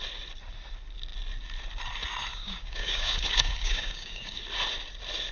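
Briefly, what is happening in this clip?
A flat bar scraping against asphalt shingles in two stretches.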